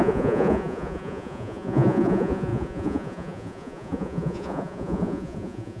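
Thunder rumbling over rain, in rolling swells: the loudest at the start and about two seconds in, smaller ones near five seconds, then dying away.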